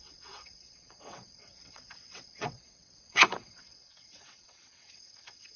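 Steady high-pitched chirring of insects, with a few short knocks and rustles from handling materials; the loudest, a sharp knock, comes about three and a half seconds in.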